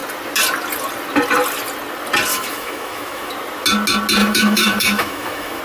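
Metal spoon stirring liquid in an enamel pot and clinking against its side: a few scattered clinks, then a quick run of about seven ringing strikes near the end.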